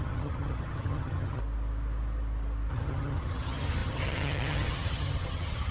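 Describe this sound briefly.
2023 Range Rover Autobiography's 4.4-litre twin-turbo V8 running at idle behind its exhaust tips, a steady low drone.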